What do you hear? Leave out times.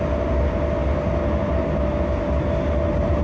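Cabin noise of a Siemens light rail car running between stations: a steady rumble of wheels on track.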